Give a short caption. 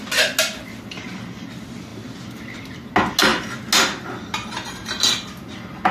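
Cutlery clinking against dishes during salad making.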